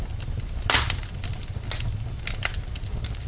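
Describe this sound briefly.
Wood campfire crackling: scattered sharp pops and snaps.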